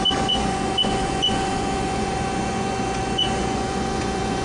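Six short, high keypad beeps from the Haas CNC control as keys are pressed, unevenly spaced, over the steady hum of the Haas ST-30 turning centre standing at idle with its spindle stopped.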